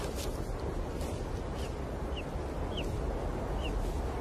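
Golden eagle chicks' faint begging cheeps: about six short, high calls, each dropping in pitch, repeated every half second to a second over a steady hiss.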